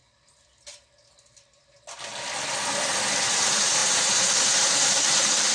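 Liberty Pumps SJ10 water-powered backup sump pump engaging: after a click about a second in, a loud rush of pressurised domestic water through the pump's jet starts suddenly about two seconds in and builds to a steady rush.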